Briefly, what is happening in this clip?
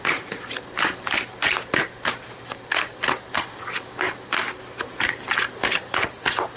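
A tarot deck being shuffled overhand by hand.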